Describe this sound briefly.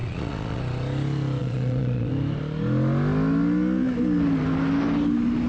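Cruiser motorcycle engine idling with a steady, even pulse.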